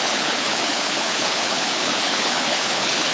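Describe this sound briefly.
The Gollinger Waterfall rushing, a steady hiss of falling water.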